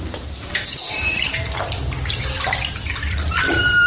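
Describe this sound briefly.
A baby macaque cries in distress at being bathed.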